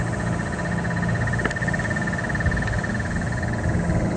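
A calling animal's rapid, evenly pulsing high trill, with one sharp click about one and a half seconds in.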